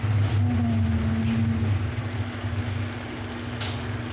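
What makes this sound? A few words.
frying food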